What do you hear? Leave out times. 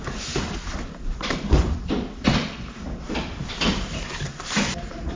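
Large sheets of corrugated cardboard being slid and pressed against a piece of furniture: irregular scraping rustles and dull knocks.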